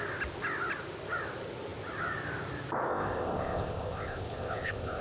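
Crows cawing repeatedly, with one sudden distant gunshot about three seconds in that rolls away over about a second, from shotgun hunting on neighboring land.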